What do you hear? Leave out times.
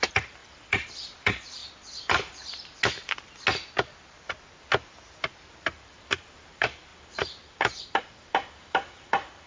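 Hatchet chopping into wood on a stump chopping block.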